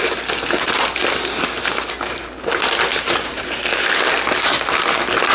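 Plastic vacuum-sealer bag crinkling and rustling as a piece of pork is pushed into it, with a short lull about two seconds in.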